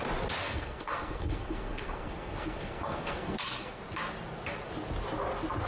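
A wooden pull-out tray in a display cabinet being slid open, with several sharp knocks and clicks of wood on wood spread through.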